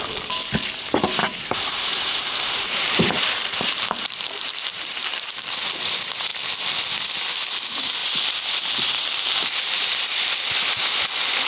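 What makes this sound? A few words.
chopping and frying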